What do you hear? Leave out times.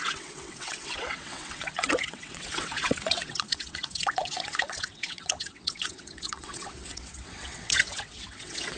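Shallow creek water splashing and dripping irregularly as hands stir in it, with a few sharper splashes, over the trickle of the stream.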